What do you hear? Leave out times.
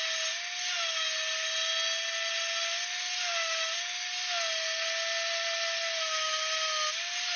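Random orbital sander running on a thin sapele board: a steady motor whine with sanding hiss, its pitch dipping and recovering again and again as it is pressed down and moved about. It stops abruptly, and a hand plane follows with several short strokes skimming the board's edge.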